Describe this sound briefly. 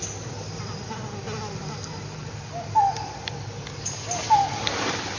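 Insects buzzing in a steady low drone.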